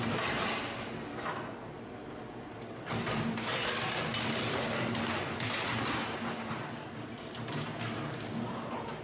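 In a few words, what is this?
floor scraper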